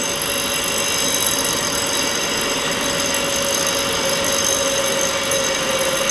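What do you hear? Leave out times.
Double-spindle hydraulic-feed drill machine drilling two metal workpieces at once.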